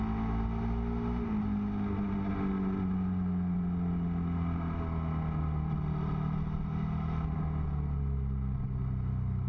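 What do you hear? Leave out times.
Ducati Multistrada motorcycle engine under way on a winding road.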